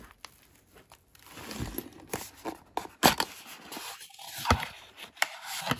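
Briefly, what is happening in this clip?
Hands handling a fabric drone shoulder bag and cardboard packaging.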